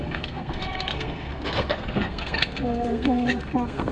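Footsteps on a dirt trail with scattered light clicks and clinks of climbing gear, and short indistinct voices around three seconds in.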